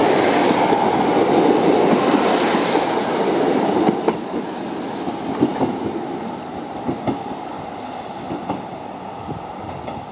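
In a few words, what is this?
diesel train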